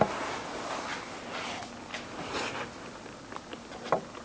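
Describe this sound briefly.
Samoyed puppy moving about on towels in a whelping box: soft paw pats and scrabbling.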